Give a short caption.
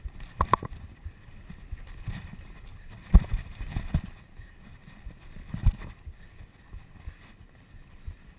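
Wind buffeting a bicycle rider's camera microphone over a steady rumble of tyres on the road, at race speed, with a few sharp knocks and clicks.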